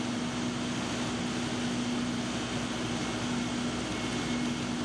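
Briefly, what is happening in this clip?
Fire apparatus diesel engines running steadily at the fireground, a constant droning hum.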